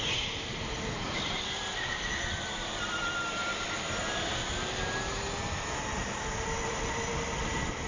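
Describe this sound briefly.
Kart's electric drive motor whining from onboard, its pitch rising and falling with speed through the corners, over steady road and wind noise.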